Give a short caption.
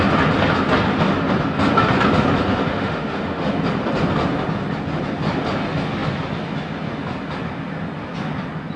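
Diesel locomotive hauling a train of passenger coaches past.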